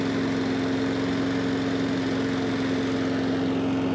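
Honda 160cc overhead-cam engine on a walk-behind rotary lawn mower running steadily at an even, fairly high speed. It runs smoothly on a freshly cleaned carburettor.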